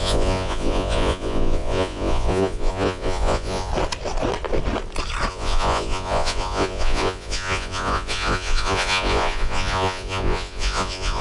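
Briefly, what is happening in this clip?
Close-miked crunching and chewing of ice dusted with matcha powder: a dense run of crisp, crackling crunches as the ice breaks between the teeth.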